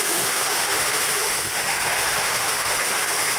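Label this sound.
skis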